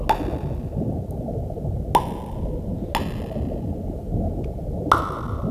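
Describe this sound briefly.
Water drops plopping over a steady low rush of water.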